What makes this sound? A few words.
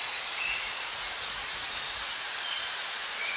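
bird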